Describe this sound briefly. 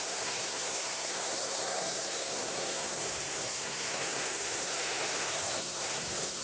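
Pressure washer jet spraying onto an alloy wheel and tyre, rinsing off wheel cleaner.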